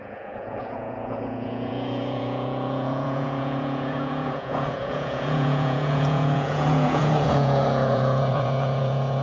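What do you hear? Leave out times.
Rally car engines on a gravel special stage.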